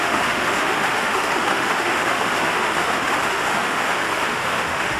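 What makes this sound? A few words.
applause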